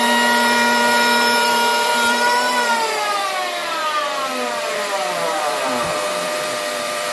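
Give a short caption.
Einhell handheld electric planer motor spinning up, running through a 1 mm planing pass over rough wood.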